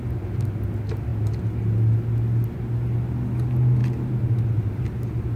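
Low, steady engine rumble of a motor vehicle, swelling in the middle and easing off again.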